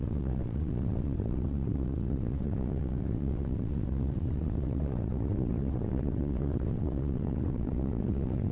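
Wind from a hang glider's flight rushing over the microphone: a steady, deep rumble with no let-up.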